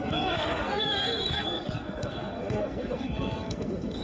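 Overlapping shouts and chatter of many voices across an outdoor jokgu ground, with a few sharp thumps of a ball being kicked or bouncing in the second half. A brief high steady tone sounds about a second in.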